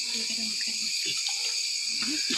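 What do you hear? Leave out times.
A steady high-pitched drone of forest insects, with people's voices talking over it.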